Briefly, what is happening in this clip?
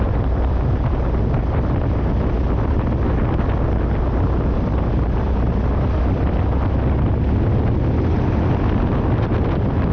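Christen Eagle biplane's four-cylinder Lycoming engine running steadily at taxi power, a low drone mixed with wind rumble on the airframe-mounted microphone.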